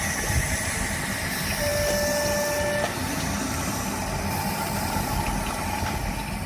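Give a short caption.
A small 16mm-scale live-steam garden-railway locomotive running.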